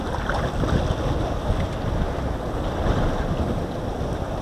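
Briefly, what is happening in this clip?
Wind buffeting the microphone: a steady, uneven low rumble with a rushing hiss over it.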